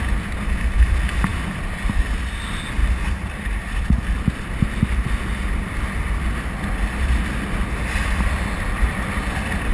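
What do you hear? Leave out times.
Skis hissing and scraping steadily over packed snow during a downhill run, under a gusting rumble of wind on the microphone, with a few sharp knocks.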